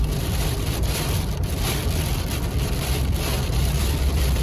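Rain hitting a car's windshield, heard from inside the cabin over the car's steady low rumble.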